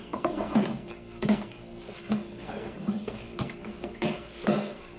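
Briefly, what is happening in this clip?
Plastic bowl and its lid being handled: irregular knocks and clacks as the lid comes off and food is taken out of the bowl, over a steady low hum.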